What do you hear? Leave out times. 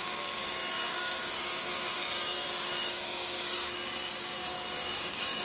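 Table saw running and ripping plywood into strips, the blade cutting through the sheet as it is fed.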